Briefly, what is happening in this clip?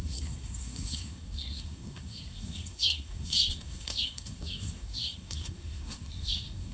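Cockatiel eating seeds and chopped greens from a bowl: faint, irregular crunching and clicking as it cracks seeds and bites leaves.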